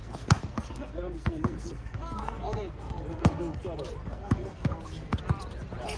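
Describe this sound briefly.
A basketball bouncing on a hard outdoor court during a pickup game: sharp, irregular thuds from dribbling and the ball hitting the ground, over the voices of players talking.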